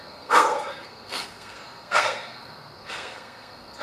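A man breathing hard and fast in short, noisy breaths, about one a second, the loudest near the start. It is the excited, heavy breathing of a hunter who has just shot a deer.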